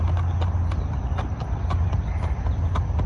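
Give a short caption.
A ridden horse's hooves clip-clopping on asphalt in a quick, even rhythm, over a low steady rumble.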